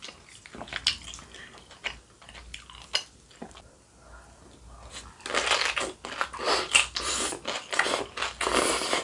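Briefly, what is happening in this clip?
A person eating rice cake soup with dumplings close to the microphone.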